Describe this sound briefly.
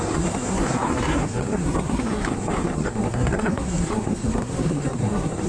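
Wind buffeting the microphone over the steady hum of a small motorboat's engine under way.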